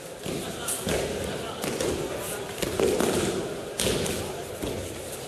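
Several dull thuds of bodies and feet landing on mats from aikido throws and breakfalls, irregularly spaced, the loudest around the middle, over background chatter in a large echoing hall.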